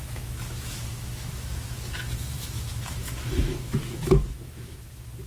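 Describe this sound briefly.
Steady low hum and hiss of room noise.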